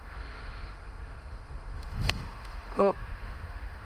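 Wind rumbling on an outdoor microphone, with no motor running, during an unpowered hand-launched glide test of a foam RC plane. A single sharp click sounds a little over two seconds in.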